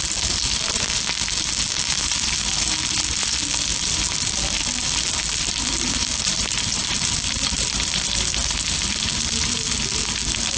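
Two blocks of Olein 55 wagyu beef searing in butter on a hot flat griddle, sizzling steadily with a constant hiss and many small spattering crackles.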